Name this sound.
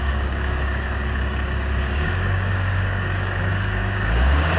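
skid steer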